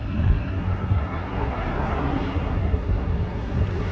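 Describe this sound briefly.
A motor scooter's small engine running as it passes close by, over a steady low rumble.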